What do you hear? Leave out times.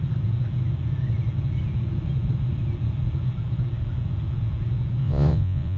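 Steady low rumble of wind buffeting an outdoor webcam microphone.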